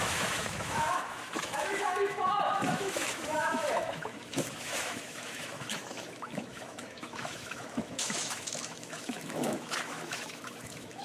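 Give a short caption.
Pool water splashing and sloshing as a child runs and stumbles inside a clear inflatable water-walking ball on the surface. Children's voices call out several times over it.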